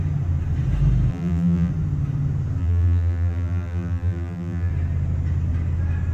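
Steady low hum and rumble, with a brief low swell about a second in and no speech.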